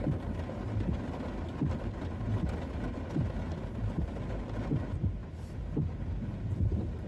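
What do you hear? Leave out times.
Rain with the noise of a car.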